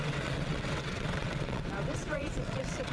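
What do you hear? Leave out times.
A pack of Honda-powered quarter midget race cars running around the oval, a steady engine drone that carries on without a break.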